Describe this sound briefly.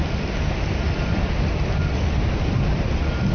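KTM diesel locomotive running as it pulls slowly out of the station toward the listener: a steady low rumble without change.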